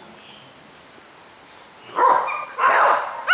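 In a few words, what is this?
dog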